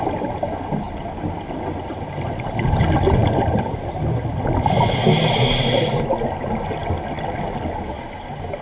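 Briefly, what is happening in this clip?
Muffled underwater noise picked up by a diver's camera.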